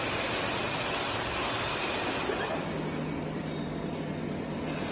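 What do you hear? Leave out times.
Sanco SHM 11025R CNC horizontal boring mill running: a steady mechanical noise with thin high whines.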